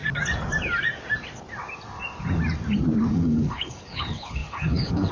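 Many birds chirping and calling with short, quick whistled notes, while a low pitched rumble rises up twice, about two and a half seconds in and again near the end, louder than the birds.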